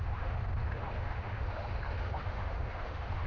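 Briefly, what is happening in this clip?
River current flowing and babbling close to the microphone, with a low steady rumble underneath.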